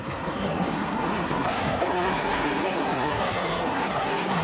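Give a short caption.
JR Shikoku 2700 series diesel railcar approaching and passing with its engines put back under power.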